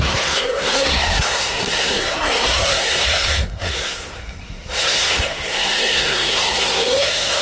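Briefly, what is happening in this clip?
The electric motor and gear drivetrain of a 1/8-scale RC rock crawler whining as it crawls. The pitch rises and falls with the throttle, and it cuts out briefly a few times.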